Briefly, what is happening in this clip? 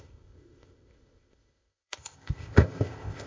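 Kitchen knife cutting through a raw sweet potato on a wooden cutting board: irregular knocks of the blade striking the board.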